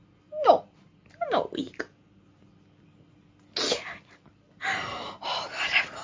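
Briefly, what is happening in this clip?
A woman's short high squeals, three in a row, each falling sharply in pitch.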